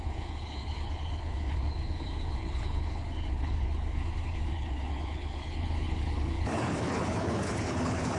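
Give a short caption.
Diesel locomotive hauling a goods train, its engine giving a steady low rumble.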